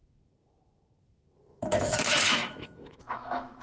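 Almost two seconds of near silence, then a sudden short burst of rustling noise followed by a few fainter clatters and knocks, like something being handled close by.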